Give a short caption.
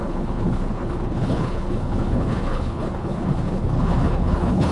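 Iveco Urbanway 18 articulated city bus idling at a stop: a steady engine hum with a constant mid-pitched tone over it.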